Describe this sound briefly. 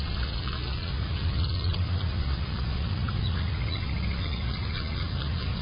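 A groundhog chewing food close to the microphone, with faint scattered crunching ticks. A steady low hum runs under it.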